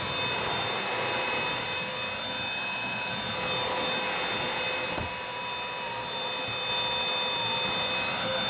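Eureka Rapid Clean Pro cordless stick vacuum running on a hard floor: a steady motor whine over a hiss of airflow, getting a little louder about six and a half seconds in.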